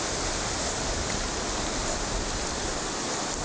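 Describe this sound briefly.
Steady rush of sea surf breaking and washing up the beach, with a heavy low rumble throughout.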